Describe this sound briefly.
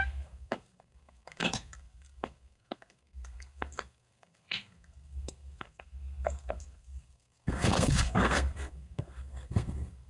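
Flarp noise putty being squished and pressed into its plastic tub, giving short squelching, fart-like noises at uneven intervals.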